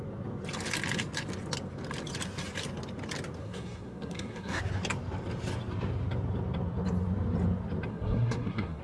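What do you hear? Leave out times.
Paper food wrappers crinkling and rustling in short bursts as a burrito and sandwich are handled, over a steady low hum inside a car's cabin.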